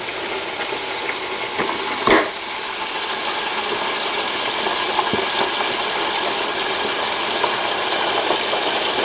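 Chicken pieces deep-frying in hot oil in an electric deep fryer: a steady sizzling hiss, with one sharp knock about two seconds in.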